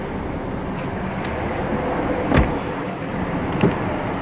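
A car door shut with one sharp thump about two and a half seconds in, followed by a lighter knock near four seconds, over steady background noise and handling rustle.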